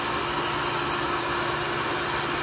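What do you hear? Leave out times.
Bee vacuum's motor running steadily, a constant hum with no change in pitch.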